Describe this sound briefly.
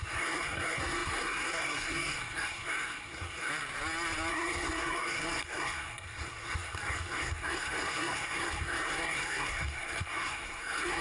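A youth 90 cc racing ATV's small single-cylinder engine, heard from on board, revs up and backs off again and again through the turns. In the later part it holds steady high revs along the straights, rising slightly, with wind rumbling on the microphone underneath.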